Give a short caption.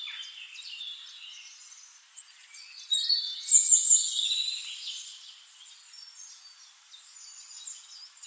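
Several small songbirds singing high, fast trills and chirps in overlapping bouts.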